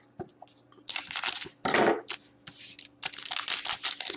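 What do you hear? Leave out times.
Foil wrapper of a Totally Certified hockey card pack being torn open by hand.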